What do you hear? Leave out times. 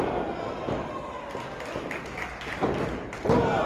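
Bodies hitting the wrestling ring canvas: one loud thud as a wrestler goes down.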